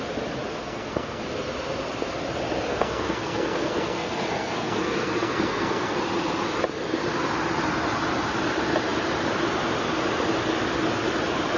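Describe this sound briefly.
Steady rushing of a waterfall and stream cascading over rocks, growing slightly louder.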